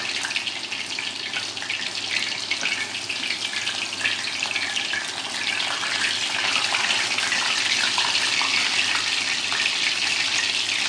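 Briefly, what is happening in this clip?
Battered boneless chicken leg frying in hot oil in a stainless steel pan.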